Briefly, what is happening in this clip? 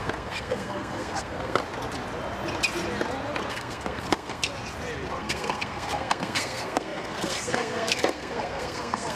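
Tennis rally on a hard court.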